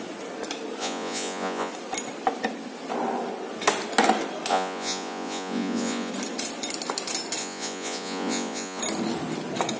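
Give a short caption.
Small metal clinks and taps, irregular and scattered, as steel bolts and bent metal strip brackets are handled and fitted under a motorcycle's rear fender.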